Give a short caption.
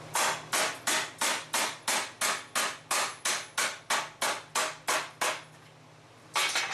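Hand hammer striking a red-hot 3/4-inch square steel bar to bend it around a steel scroll jig on a steel table: a few scattered blows.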